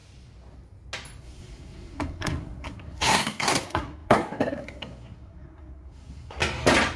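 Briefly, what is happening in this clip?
Husky pneumatic impact wrench hammering in a run of short bursts as it loosens a bolt on an air brake chamber.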